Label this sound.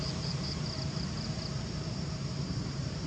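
insect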